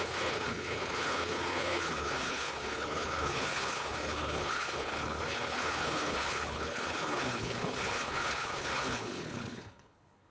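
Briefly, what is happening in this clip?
Small petrol lawn-mower engine running steadily.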